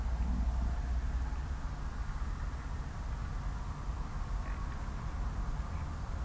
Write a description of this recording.
sheep, wild geese, ducks, barking dogs and other busy animals, the city, the country & me: march 5, 2013